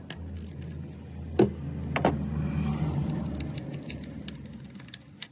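Irregular sharp clicks and light metallic clinks of a hand tool undoing the 8 mm bolts that hold an ignition coil on a Ford 1.0 EcoBoost engine, with handling rustle. A low steady hum runs underneath and fades out about two-thirds of the way through.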